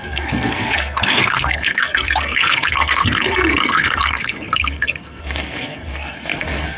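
Shallow muddy water splashing and dripping: a dense run of small splashes and trickles from about half a second in to about four and a half seconds in, then quieter dribbling.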